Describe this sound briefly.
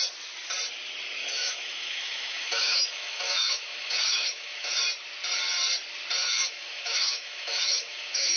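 Handheld electric angle grinder with an abrasive disc grinding the edge of a hole in a ceramic tile to widen it. The motor runs steadily while the disc is worked back and forth.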